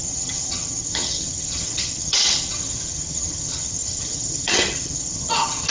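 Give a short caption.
Four sharp slaps of foam puzzle tiles against a hard stone floor.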